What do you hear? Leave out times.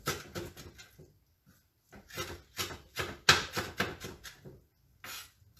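Kitchen knife chopping flat-leaf parsley on a wooden cutting board, in three runs of quick strokes with short pauses between them.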